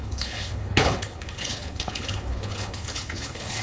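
A metal fork clinking against a plate while scooping up sticky rice: one sharp clink about a second in, then faint light clicks, over a low steady hum.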